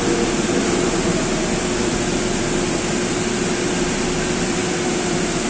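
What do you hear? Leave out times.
Steady hum and rumble inside a Seoul Metro Line 5 subway car, with one constant mid-pitched tone running through it.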